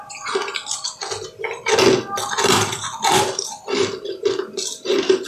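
Close-miked biting and chewing of crunchy, sugar-crusted jelly candy balls: irregular crisp crunches, several a second, mixed with wet squishing mouth sounds.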